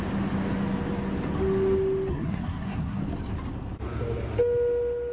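R62A subway car's two-tone door chime as the doors close: a higher note held about a second, then a lower note, near the end. Steady train and platform rumble comes before it.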